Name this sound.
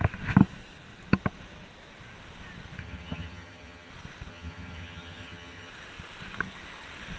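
stream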